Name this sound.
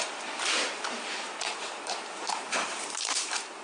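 slime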